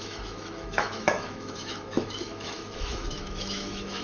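Wire whisk beating egg yolks and sugar in a small saucepan: steady scraping of the whisk against the pan, with three sharp clinks in the first half.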